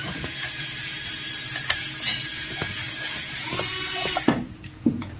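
Ratchet wrench clicking and small metallic tool clinks as a nut on the engine is tightened, with a few separate clicks and pings over a faint steady whine.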